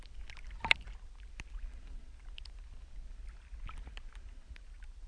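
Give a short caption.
Water around an underwater camera.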